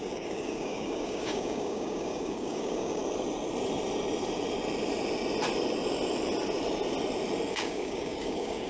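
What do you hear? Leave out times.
Gas soldering iron's burner flame hissing steadily as it heats the copper gutter seam before soldering, with three faint clicks.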